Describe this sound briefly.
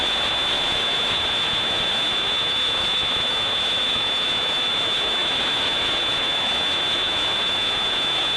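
FPV model aircraft's motor and propeller heard through the onboard camera's microphone: a loud, continuous buzzing whine whose pitch drifts slowly up and down with throttle, over a steady high-pitched tone and hiss.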